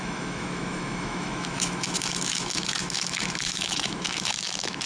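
A foil wrapper of a Topps football card pack being torn open and crinkled by hand, a quick run of crackles starting about two seconds in.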